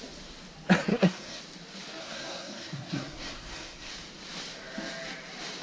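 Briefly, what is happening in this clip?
Sheep bleating several times.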